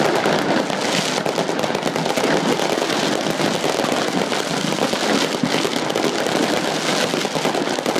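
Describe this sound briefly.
Fireworks going off in rapid succession: a dense, unbroken crackling of many small bursts and pops.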